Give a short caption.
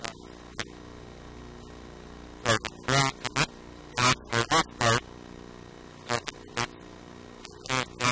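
Speech in short, harsh-sounding bursts that are hard to make out, over a steady electrical hum.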